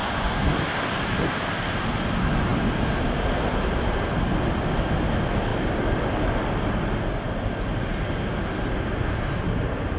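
Boeing 747-400 freighter's four jet engines at takeoff thrust as it lifts off and climbs away: a dense, steady rumbling noise that slowly fades as the aircraft gains height.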